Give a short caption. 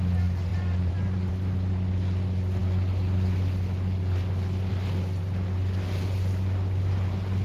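Small boat's motor running steadily underway, a continuous low drone, over the rush of water along the hull and wind on the microphone.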